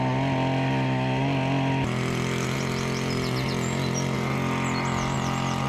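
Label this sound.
engine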